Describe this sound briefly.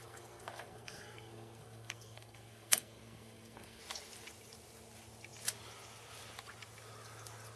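A few sharp knocks and clicks.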